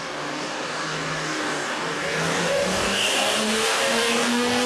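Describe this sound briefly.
Duramax 6.6-litre V8 turbo-diesel pickup at full throttle on a chassis dyno: the engine climbs under load with the compound twin turbochargers' whistle rising steadily in pitch.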